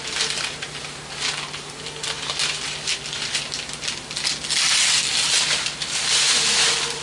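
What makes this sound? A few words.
wrapping paper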